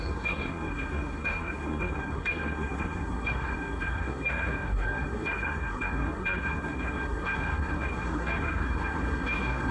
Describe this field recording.
Trains stop at Braník Station 4 times per hour - not so often. But on every occasion they are accompanied by the level crossing bell ringing when the barriers descend to stop the traffic. They stop ringing immediately after the train has passed. Traffic starts again.